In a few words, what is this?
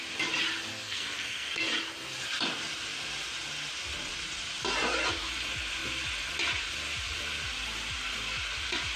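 frying pork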